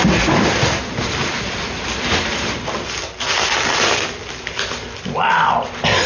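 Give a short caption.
Plastic bag and stretch wrap crinkling and rustling as a wrapped electric unicycle is handled.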